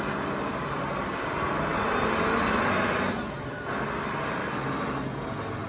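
Engine of a large Caterpillar forklift running as the truck drives and turns, a steady engine note with a short dip a little past the middle.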